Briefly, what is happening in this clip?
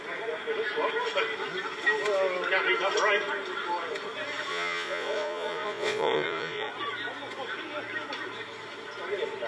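Indistinct chatter of several voices from rugby league players and sideline spectators, with no one speaking close to the microphone.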